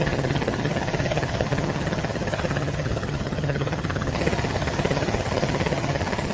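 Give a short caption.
A military Black Hawk helicopter running on the ground.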